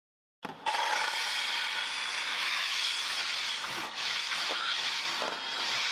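A steady, loud hiss from a car-interior cleaning tool that starts abruptly about half a second in, with a few faint ticks under it later on.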